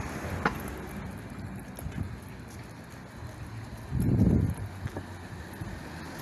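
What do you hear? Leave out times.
Road traffic passing along the street, with a few short low thuds on the microphone.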